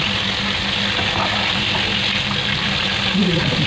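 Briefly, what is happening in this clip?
Floured sardines frying in hot oil in a pan.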